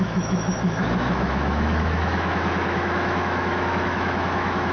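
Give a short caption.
Diesel train engine running at idle, heard from aboard.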